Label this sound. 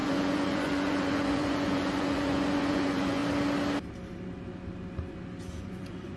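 fan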